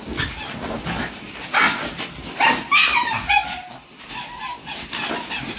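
Small dogs barking and yipping in play, with two sharper barks about two and three seconds in.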